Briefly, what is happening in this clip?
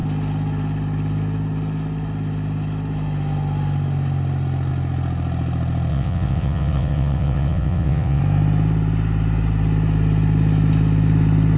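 John Deere tractor's diesel engine pulling a disc harrow through dry stubble.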